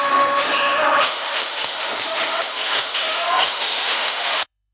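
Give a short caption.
Airsoft guns firing in rapid, irregular volleys of sharp cracks, with BBs striking around.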